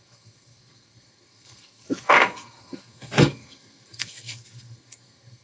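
Stacks of hard plastic card holders being set down on a table: two sharp knocks about a second apart, then a few lighter plastic clicks as the cases are handled.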